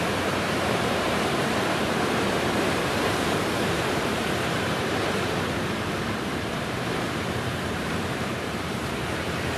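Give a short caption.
Steady rushing noise of wind and sea, with no distinct events, growing slowly quieter.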